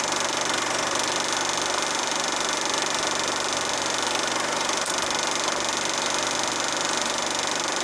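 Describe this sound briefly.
Two film projectors running with a steady mechanical whir and fast, even flutter, with a handful of sharp clicks scattered through.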